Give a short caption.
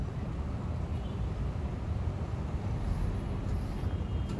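Mercedes-Benz Transjakarta city bus's diesel engine running steadily at low speed as it crosses the level-crossing tracks, over general road traffic.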